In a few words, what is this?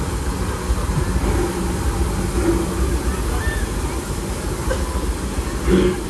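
steam train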